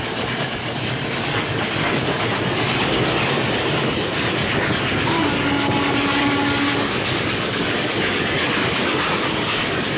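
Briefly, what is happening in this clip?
Steam-hauled freight train running past with the clatter of wheels over rail joints.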